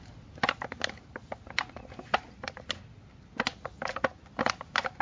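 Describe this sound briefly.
Hands kneading and pressing flour dough for dumplings: irregular clusters of short, sharp squishes and slaps.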